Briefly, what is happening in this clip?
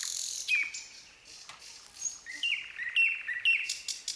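A songbird singing: two long phrases of quick repeated notes.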